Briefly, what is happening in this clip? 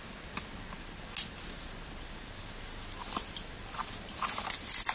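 Small metal keychain parts being handled: scattered light clicks and rattles of a split ring, clip and badge reel.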